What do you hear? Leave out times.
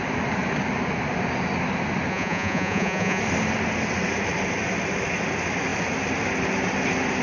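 Tata Hitachi ZAXIS 220LC hydraulic excavator's diesel engine running steadily under working load as the machine digs and swings.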